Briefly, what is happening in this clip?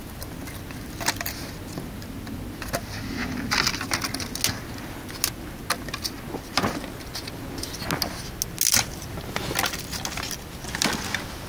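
Small handling noises: scattered clicks and taps.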